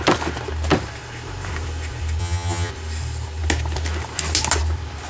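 Cardboard packaging of a Zune media player being handled and opened: a few sharp clicks and taps of the board and flaps, a cluster early on and a few more near the end, over a low steady hum.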